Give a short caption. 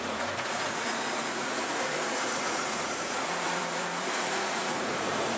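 Alfa Romeo 155 Turbo race car heard from inside its cabin at racing speed: the engine running under load beneath heavy wind and road noise.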